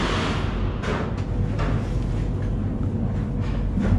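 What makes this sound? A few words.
footsteps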